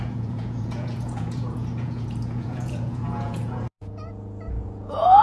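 A cat at its water bowl paddling in water, with light dripping and splashing over a steady low hum. Then, about four and a half seconds in, a cat gives a loud meow that rises and then falls in pitch.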